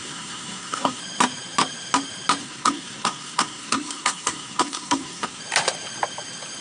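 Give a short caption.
A knife chopping into bamboo culms, each blow a sharp knock.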